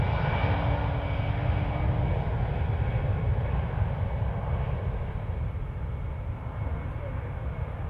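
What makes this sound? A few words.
jet airliner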